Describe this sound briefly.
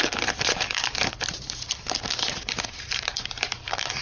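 Foil trading card pack being torn open and crinkled in the hands.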